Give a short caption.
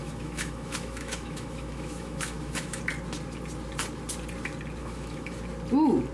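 A tarot deck being shuffled by hand, giving irregular soft clicks and flicks of cards against one another over a steady faint background.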